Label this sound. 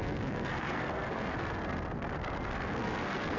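wind noise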